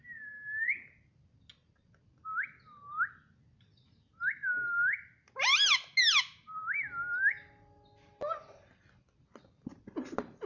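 Indian ringneck parakeet whistling: a string of short whistles that dip and rise, broken by loud, harsh calls at the start, midway and near the end.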